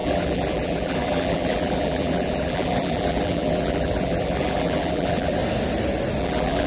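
Rowing machine being rowed: its flywheel gives a steady whirring whoosh that swells a little with each stroke.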